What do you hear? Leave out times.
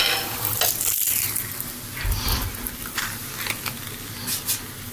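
Metal spatula scraping and clinking against a nonstick tawa and a plate as a cooked paratha is lifted off and served: a few short, separate scrapes, with a louder one late on.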